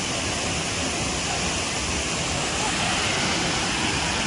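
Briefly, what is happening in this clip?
Soochipara waterfall.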